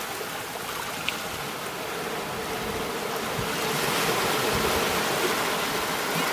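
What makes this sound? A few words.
ocean waves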